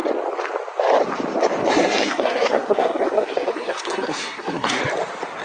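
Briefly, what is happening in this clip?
Footsteps crunching and rustling through dry twigs, branches and leaf litter.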